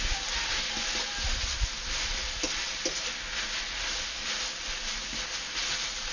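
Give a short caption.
Leafy greens sizzling and steaming in a metal kadai, a steady hiss.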